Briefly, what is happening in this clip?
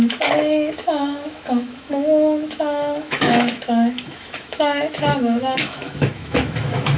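A woman's voice singing a tune without words, in short held notes that step up and down.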